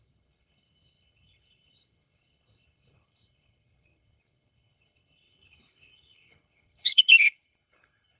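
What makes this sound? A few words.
bulbul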